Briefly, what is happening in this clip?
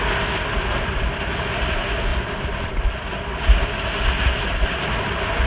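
Skis gliding and carving on groomed piste snow, a steady scraping hiss mixed with wind buffeting the camera's microphone.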